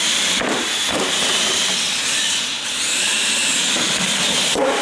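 Electric R/C monster trucks driving hard on a concrete floor: a steady high whine and hiss of the motors, gears and tyres. A few sharp knocks come as the trucks bounce over ramps, about half a second in, again a second in, and near the end.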